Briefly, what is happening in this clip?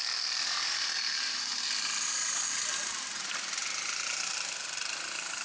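Off-road motorcycle engines buzzing and revving, swelling and fading several times as bikes ride the course.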